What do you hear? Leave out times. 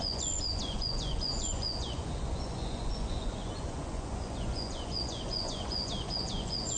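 Birds chirping: short high notes repeated in quick runs.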